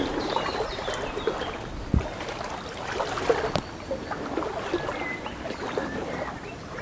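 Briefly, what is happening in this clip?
Small birds chirping faintly in scattered short calls.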